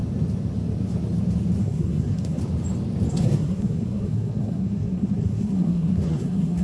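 Steady low drone of a Mercedes-Benz Citaro C2 hybrid city bus under way, heard from inside the passenger cabin: engine and running noise, with a few light clicks and rattles about halfway through and near the end.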